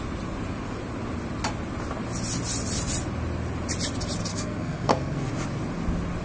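Hands rolling epoxy clay into a thin rope on a stainless steel plate: soft rubbing and brushing of skin and clay on the metal, in two short spells in the middle, with a few light ticks against the plate over a steady low hum.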